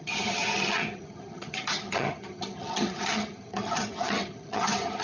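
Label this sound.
drill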